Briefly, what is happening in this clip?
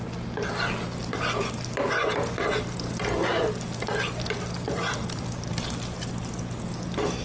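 Beaten egg sizzling in a large pan as a giant rolled omelette is turned with two plastic spatulas.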